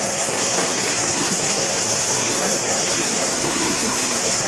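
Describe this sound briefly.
River water tumbling over and between boulders in small cascades: a steady, even rushing and splashing.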